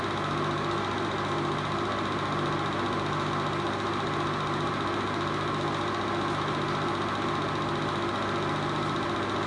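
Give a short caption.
Movie projector running.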